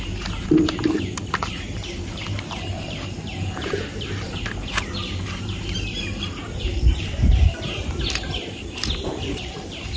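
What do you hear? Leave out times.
Hard plastic toy parts being handled on a tabletop.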